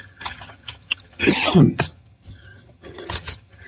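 A man's short, breathy grunt falling in pitch, about one and a half seconds in, from the effort of climbing a steep slope. Around it are scattered scuffs and crunches of footsteps on dry leaves and rock.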